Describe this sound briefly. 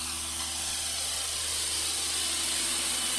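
Electric-powered scale model SA-315B Lama helicopter taking off and climbing away: a steady whine of motor and rotor with several high tones. Loud for the first part.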